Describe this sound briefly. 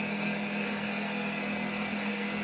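A DCM IG-180-M vertical spindle rotary surface grinder running steadily in auto cycle, giving a steady hum and hiss. The wheel is dwelling at final depth, sparking out.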